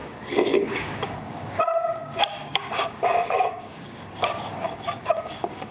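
Wooden rolling pin rolled back and forth over paratha dough on a ceramic rolling board. From about one and a half seconds in, each stroke gives a short, steady tone.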